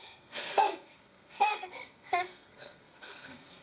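Baby laughing in four short, high-pitched bursts, then falling quiet for the last second or so.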